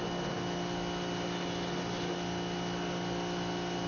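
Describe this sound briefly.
Handheld electric car buffer-polisher running.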